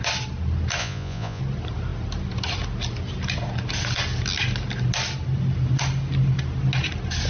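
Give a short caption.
Canon Demi EE17 half-frame camera's exposed shutter mechanism being worked by hand: a string of sharp, irregular small metal clicks, some drawn out into short scraping rasps.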